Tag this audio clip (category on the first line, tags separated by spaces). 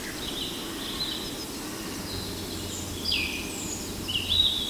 Soundscapes > Nature
weather-data natural-soundscape field-recording nature raspberry-pi soundscape sound-installation Dendrophone alice-holt-forest modified-soundscape artistic-intervention phenological-recording data-to-sound